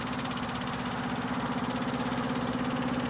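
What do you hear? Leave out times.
Schweizer 300 helicopter's piston engine and rotor running steadily on the ground.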